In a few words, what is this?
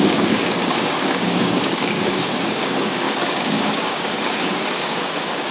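rain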